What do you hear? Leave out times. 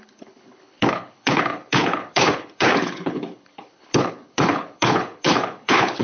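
Steel framing hammer striking a pine 2x4 on a workbench.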